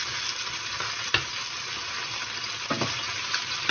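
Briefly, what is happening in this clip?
Peeled shrimp and garlic sizzling in hot oil in a frying pan while being stirred with a wooden spatula: a steady sizzle with about five sharp clicks scattered through it.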